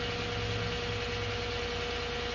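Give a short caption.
Moffett truck-mounted forklift's diesel engine idling steadily.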